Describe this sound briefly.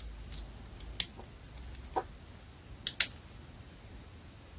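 A few small, sharp clicks of hard plastic and metal parts as a model locomotive chassis is handled and its underframe eased apart.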